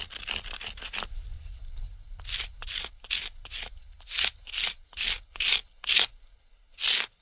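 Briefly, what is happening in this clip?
A wooden bow-drill spindle being ground against a rock to shape it.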